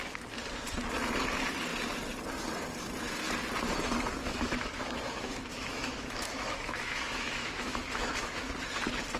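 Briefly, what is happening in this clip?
Mountain bike rolling along a dirt singletrack.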